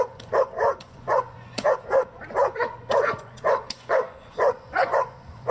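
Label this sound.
dog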